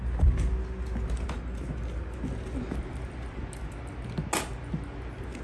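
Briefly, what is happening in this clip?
A few scattered knocks and light clicks over a low steady hum.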